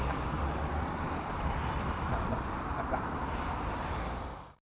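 Wind buffeting the camera microphone: a steady, loud rumbling rush. It cuts off suddenly near the end.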